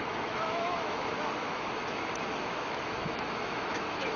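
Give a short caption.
Steady rushing background noise with faint voices of people talking nearby.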